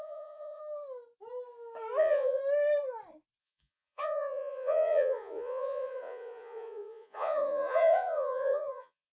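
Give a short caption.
Australian kelpie howling: four long howls whose pitch wavers and slides down at the ends.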